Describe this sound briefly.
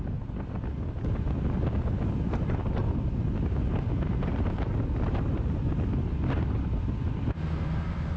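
Motorboat under way at speed: outboard engine drone mixed with wind buffeting the microphone and water rushing past the hull.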